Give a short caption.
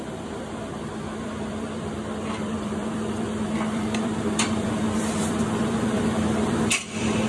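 Metal forcible-entry tools hammering on a steel door training prop.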